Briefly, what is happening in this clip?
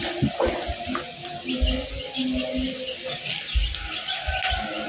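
Soft clicks and rustles of raw papaya leaves being handled and chewed, with faint bird chirps in the background.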